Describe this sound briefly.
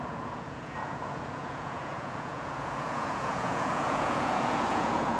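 A car driving past on the street.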